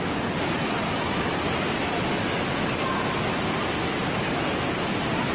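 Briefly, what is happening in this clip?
Steady rush of water filling an indoor water park hall, with faint distant voices now and then.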